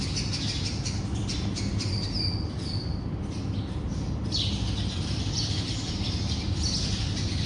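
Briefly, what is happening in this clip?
Many small birds chirping.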